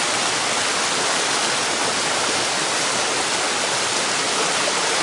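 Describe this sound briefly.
Flowing stream water rushing in a steady, even hiss.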